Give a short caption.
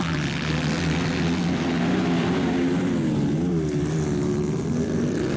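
230cc single-cylinder four-stroke dirt bike engines racing, revving up and down as the riders accelerate and shift, their pitch rising and falling.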